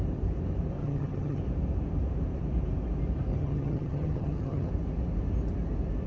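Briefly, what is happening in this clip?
Steady cabin noise inside an Airbus A320-family jet airliner on its descent: the deep rumble of the engines and the rush of air over the fuselage, even throughout.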